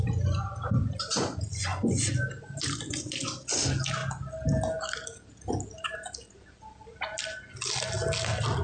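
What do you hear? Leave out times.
Close-up wet mouth sounds of eating: chewing, lip smacks, clicks and slurps in an irregular run, over a steady low hum.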